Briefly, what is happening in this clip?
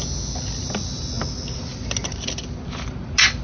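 Hard clicks and clatter from handling a black plastic license plate frame and small metal screws.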